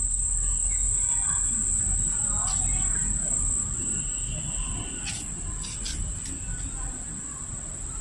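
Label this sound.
cricket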